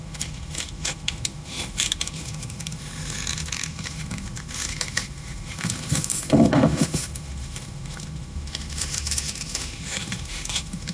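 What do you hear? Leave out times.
Snap-off utility knife blade cutting into a bar of soap: repeated small crackling scrapes and clicks as cubes and flakes break off.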